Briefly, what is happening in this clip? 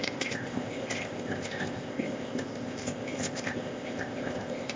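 Shell of a hard-boiled chicken egg cracking and crinkling as it is peeled by hand: scattered small clicks and light wet squishing, over a steady low hum.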